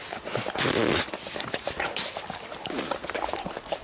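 An animal licking and sniffing close to the microphone: many small wet clicks, with one louder breathy burst about a second in.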